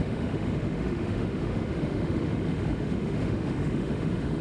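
Steady cabin noise inside a Boeing 737-700 on approach with flaps extended: the CFM56-7B engines and the airflow over the wing make a constant deep rush, even throughout.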